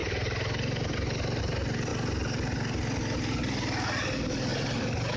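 Bolens 1220 garden tractor's 12 hp Tecumseh engine running steadily as the tractor drives across gravel.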